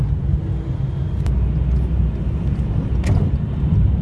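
Steady low road and engine rumble heard from inside a moving van's cabin, with a few faint clicks.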